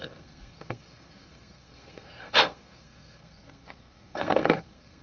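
Chainsaw parts being handled on a workbench: a few light clicks, a sharp knock about two seconds in, and a short rustling scrape near the end. Insects chirp steadily and faintly in the background.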